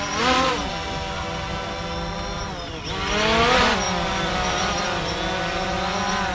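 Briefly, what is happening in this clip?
A motor running steadily over a low rumble.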